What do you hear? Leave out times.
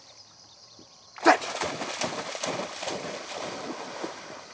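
A yellow Labrador retriever running and bounding through shallow marsh water.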